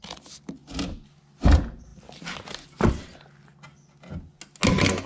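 Metal knocks and clicks from a socket ratchet on the steel spindle-housing bolts of a riding mower deck, with three louder thunks about one and a half, two and a half and four and a half seconds in.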